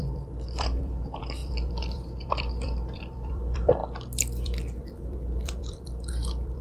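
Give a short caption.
Close-miked chewing of a cheesy pizza slice: soft wet mouth clicks and small crunches of crust.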